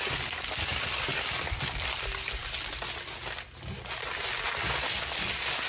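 Strips of small plastic bags of diamond-painting drills crinkling and rustling as they are handled and laid out, with a short lull about three and a half seconds in.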